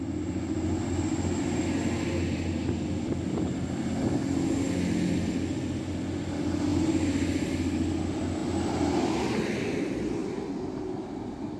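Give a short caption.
A TransPennine Express Class 185 diesel multiple unit running close past along the platform, its underfloor diesel engines droning loudly and steadily.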